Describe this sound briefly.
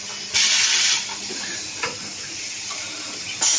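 Automatic wire cut-strip-crimp machine cycling.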